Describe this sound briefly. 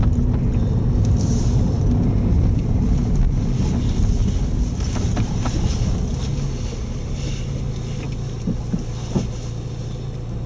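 Car driving on a narrow country road.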